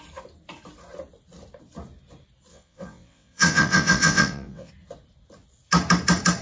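Wooden spoon stirring and scraping chopped watermelon rind and tomatoes in a stainless steel pot, then rapped fast on the pot's rim in two quick runs of about six knocks each, a little over halfway through and again near the end, the metal pot ringing with each knock.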